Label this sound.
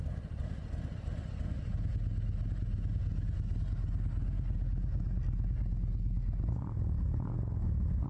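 motorcycle engine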